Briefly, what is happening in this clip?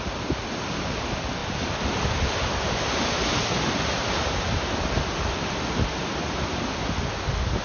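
Heavy storm surf from a passing typhoon breaking and washing over shoreline rocks, with wind buffeting the microphone.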